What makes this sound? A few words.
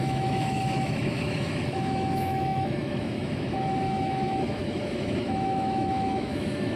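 level crossing alarm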